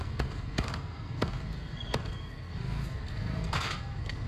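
Cleaver chopping cooked meat on a wooden block: about five sharp, irregular strikes in the first two seconds, then a longer scraping clatter near the end, over a steady low rumble of market traffic.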